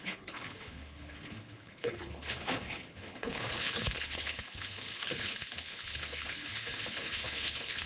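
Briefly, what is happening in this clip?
Food being stir-fried in a frying pan: a few clicks and knocks of a utensil against the pan.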